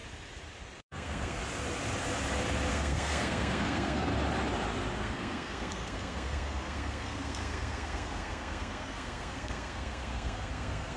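Street traffic noise with a deep rumble, swelling loudest as a vehicle passes about two to five seconds in.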